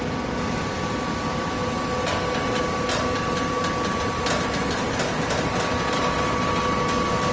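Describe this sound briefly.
Horizontal fibre baling press running: a steady hum and whine from its hydraulic power unit.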